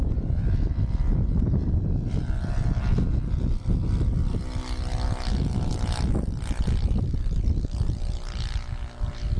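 An SC 120 four-stroke glow engine drives the propeller of a radio-controlled Hawker Sea Fury model in flight. Its droning note shifts in pitch as the model passes, over heavy wind rumble on the microphone.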